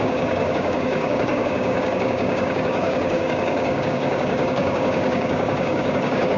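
Electric domestic sewing machine running steadily without a break, zigzag-stitching pieces of leather together edge to edge.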